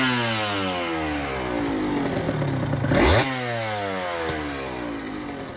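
Aprilia RS250's two-stroke V-twin heard at its twin exhaust silencers, revs sinking slowly toward idle, then blipped sharply once about two and a half seconds in before falling away again. The sound cuts out for a moment at the very start.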